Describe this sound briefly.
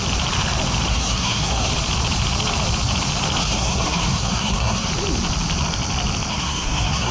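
Steady chorus of insects, a continuous high buzzing hum, over a low rumble.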